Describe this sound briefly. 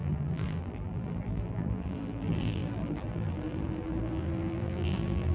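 City bus running, heard from inside the cabin.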